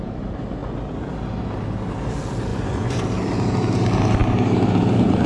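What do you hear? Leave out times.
Motorboat engine running at speed, a steady hum that grows louder as the boat approaches.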